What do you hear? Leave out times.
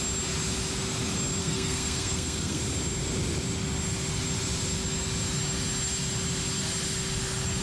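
Aircraft turbine engines running: a steady, loud rush of engine noise with a constant droning tone, unchanging throughout.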